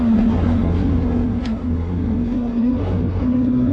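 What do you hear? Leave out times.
Loud, steady motor noise with one strong held hum over a rumbling low end.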